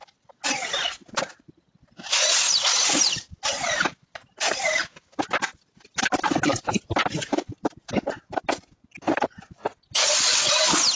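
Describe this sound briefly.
Irregular scraping and knocking from loose pine planks being handled and slid across a wooden plank frame, in short bursts with brief pauses between them.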